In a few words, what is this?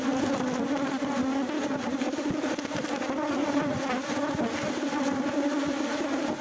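bees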